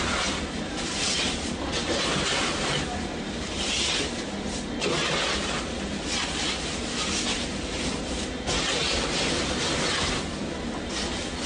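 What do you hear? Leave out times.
Packing peanuts being scooped out of a cardboard box into a plastic bag: irregular rustling of the loose peanuts and the crinkling bag, coming in uneven surges.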